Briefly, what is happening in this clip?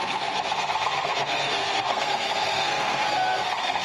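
Motorized drain-cleaning machine running steadily.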